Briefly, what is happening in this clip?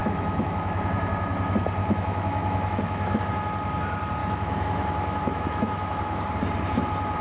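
Class 66 diesel locomotive's two-stroke V12 engine running as it hauls a container freight train past.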